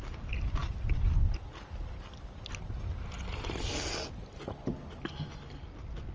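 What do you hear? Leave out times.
People eating noodles and fresh cabbage kimchi: several short bursts of noodle slurping, chewing and crunching, with small clicks of chopsticks on bowls. A steady low rumble runs underneath.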